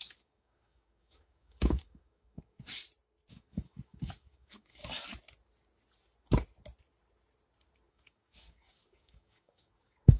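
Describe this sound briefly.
Sharp wooden knocks of split birch firewood being dropped and thrown onto a pile, four of them loud, among crunching and rustling of steps through dry leaves and brush.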